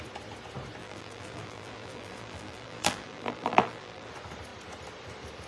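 A few light clicks and taps from small painted wooden craft pieces being handled on a tabletop, clustered about two and a half seconds in.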